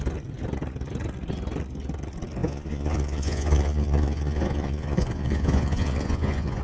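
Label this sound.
engine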